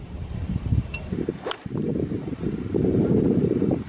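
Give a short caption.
Golf club striking golf balls off the grass at a driving range.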